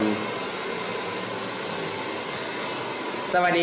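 Hair dryer blowing steadily: an even hiss with a faint steady whine.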